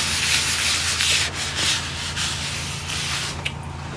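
Paper towel wiping grease off a ceramic-coated non-stick griddle top in repeated back-and-forth rubbing strokes. The rubbing stops about three and a half seconds in, followed by a light click.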